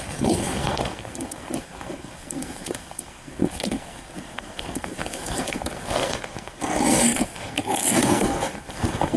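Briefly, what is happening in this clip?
Packaging being handled and torn open.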